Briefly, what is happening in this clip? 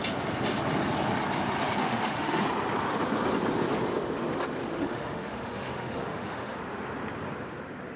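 Freightliner Cascadia semi trucks pulling trailers slowly: steady diesel engine running, with clicks and rattles from the trailers.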